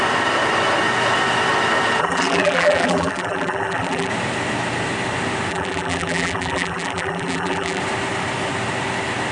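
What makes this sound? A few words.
lathe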